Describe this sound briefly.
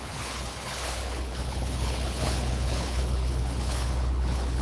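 Water rushing and splashing along the hull of a moving fishing boat, with wind buffeting the microphone.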